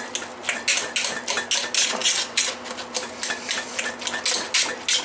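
Wire potato masher mashing steamed cauliflower in a stainless steel pot: quick repeated clanks of the masher striking the pot through the soft mash, about three strokes a second.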